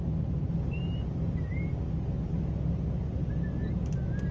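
Vehicle driving through deep floodwater: a steady low rush of engine and water churned up by the wheels. Short high chirps sound now and then over it, and a few faint clicks come near the end.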